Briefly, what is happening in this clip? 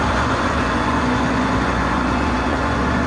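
International DT-466 turbo diesel running the Hale fire pump.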